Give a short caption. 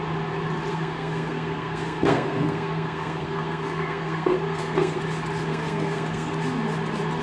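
Steady machine hum made of several pitched tones, with a few sharp knocks.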